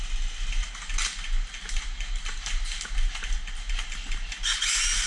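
Airsoft electric guns (AEGs) firing in the distance: scattered sharp clicks and cracks, then a short rattling burst near the end that sounds like an AEG that has died.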